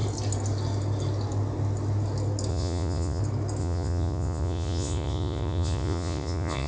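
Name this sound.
liquid pouring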